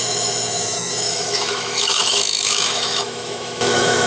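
Drill press boring a hole through a flat aluminum bar: a steady whine with a rasping cut, turning to a noisier scrape about one and a half seconds in, and a sharp click near the end.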